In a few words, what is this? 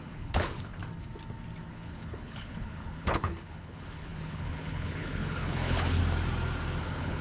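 fish chopping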